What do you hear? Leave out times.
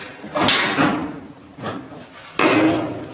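Irregular knocks, clatter and rustling of hands working at an open top-loading washing machine.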